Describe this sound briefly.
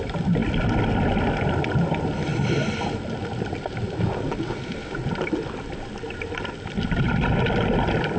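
Scuba diver's regulator breathing underwater.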